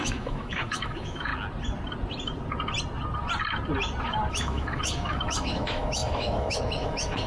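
Birds chirping: many short, high calls in quick succession, over a faint low rumble.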